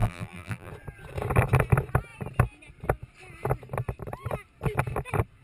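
A child's voice chattering close to the microphone, mixed with frequent knocks and rustles from a handheld camera being handled.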